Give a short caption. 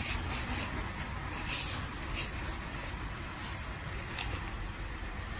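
A swan feather dragged across Wenzhou unbleached paper in ink strokes: an irregular run of short, scratchy brushing sounds.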